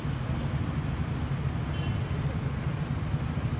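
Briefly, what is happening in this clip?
Road traffic.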